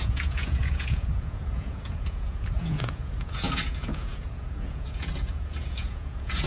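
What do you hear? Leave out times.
An engine running steadily with a low rumble, with short metallic clinks and rattles now and then.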